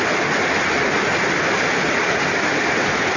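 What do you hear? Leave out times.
Heavy rain pouring down steadily on a street, with water running off the pavement, an even hiss.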